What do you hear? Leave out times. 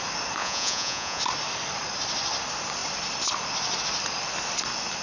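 Tennis balls struck by rackets in a practice rally.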